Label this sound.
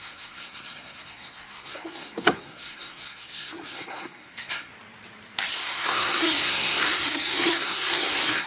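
wood planer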